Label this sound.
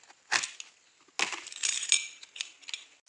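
angle grinder disc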